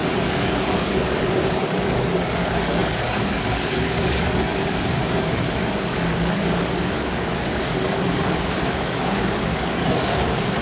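Tinplate toy electric trains running on metal track: a steady rumble and whir of motors and wheels.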